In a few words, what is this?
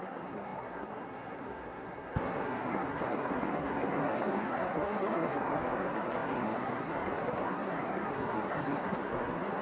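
waterfall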